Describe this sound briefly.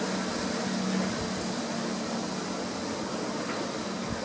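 Mitsubishi machine-room-less traction lift car travelling up its shaft, heard from the car roof: a steady rush of air and running noise from the guides and ropes, with a thin high whine.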